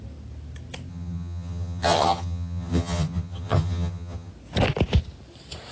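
Handling noise as a paper drawing on a clipboard and the camera are moved about: a series of short knocks and rustles, the loudest about two seconds in and two more close together around four and a half seconds in.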